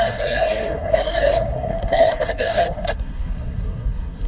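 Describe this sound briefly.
Low, steady rumble of an SUV driving over beach sand, heard from inside the cabin.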